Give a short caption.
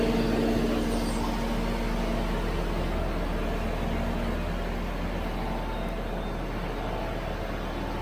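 Liebherr LTM 1230-5.1 mobile crane running steadily with its engine and hydraulics driving the ballast cylinders during automatic counterweight handling.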